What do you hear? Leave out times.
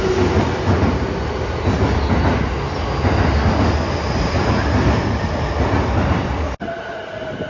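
Tokyo Metro Chiyoda Line subway train pulling out of the platform, its motors whining higher as it gathers speed, with wheel and rail noise growing as the cars pass.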